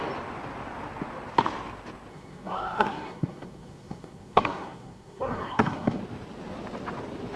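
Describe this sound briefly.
Tennis rally.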